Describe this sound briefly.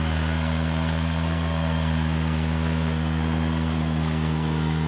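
Ventrac 4520 compact tractor's engine running steadily under throttle at a nearly constant pitch.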